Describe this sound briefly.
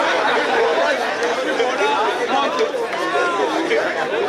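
Many people talking at once: overlapping crowd chatter, steady throughout.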